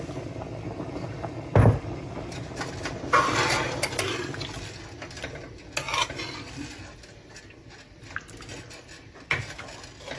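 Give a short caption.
Kidney beans in masala sizzling in a metal pan, with a metal spoon stirring and clinking against the pan.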